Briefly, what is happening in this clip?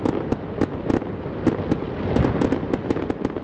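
Fireworks going off in a dense, unbroken stream of rapid pops and crackles.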